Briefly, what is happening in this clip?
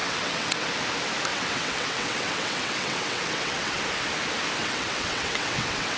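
Steady, even rushing hiss of background noise.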